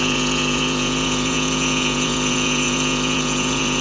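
Compressor-driven jet nebulizer running with a steady hum and hiss as it pumps air through its medication cup to make the mist.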